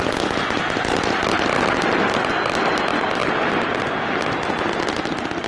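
Fireworks and firecrackers going off in a rapid, dense string of sharp cracks, thinning and growing quieter toward the end.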